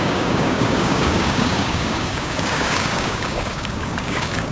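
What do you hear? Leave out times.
Ocean surf breaking and washing up over wet sand at the water's edge, a steady rush of water that swells and ebbs in slow surges as each wave comes in and draws back.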